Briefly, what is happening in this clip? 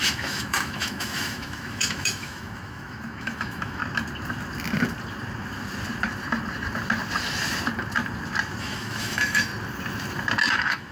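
Irregular clicks, taps and small knocks of hand work on a peripheral water pump's terminal box: the cover being taken off and wires handled.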